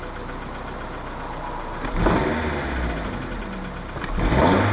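Mitsubishi 4G94 2.0 GDI four-cylinder petrol engine idling, heard from inside the cabin, then revved in two quick throttle blips, about two seconds in and near the end, its pitch rising and falling back to idle each time. It picks up with no delay, the drive-by-wire throttle responding normally after its throttle-position fault.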